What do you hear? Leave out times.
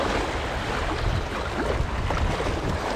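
Wind noise on the microphone over the steady wash of sea water.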